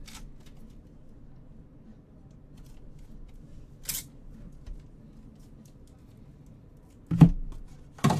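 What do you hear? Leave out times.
Hands handling trading cards in hard clear plastic holders.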